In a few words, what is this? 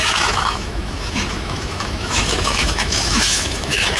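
handling noise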